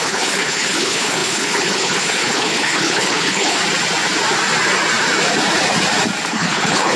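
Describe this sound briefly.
Steady outdoor background noise: a constant hiss with no clear single source.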